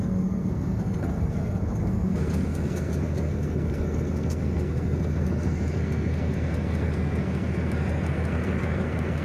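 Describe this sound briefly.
Diesel locomotive engine running steadily in a high throttle notch, with a loud low drone and the rush and rattle of the moving train.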